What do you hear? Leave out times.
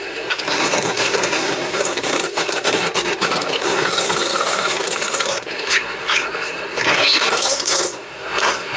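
Drill press boring through a mild steel plate with a stepped drill bit.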